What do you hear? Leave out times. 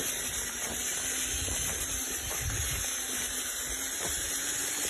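Small electric motor of a handmade RC toy Farmtrac 6055 tractor running steadily, a hum under a high hiss, with scattered small clicks and irregular low rumbles as it crawls over dirt and stones.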